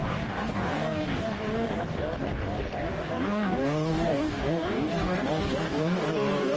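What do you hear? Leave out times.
2024 KTM 250 SX two-stroke motocross bike running hard, its revs rising and falling over and over as the rider accelerates, shifts and rolls off, picked up close by a camera mounted on the bike.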